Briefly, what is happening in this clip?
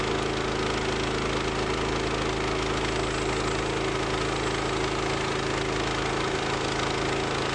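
Woodland Mills HM126 portable bandsaw mill's gas engine running steadily under load as its band blade cuts lengthwise through a cedar log.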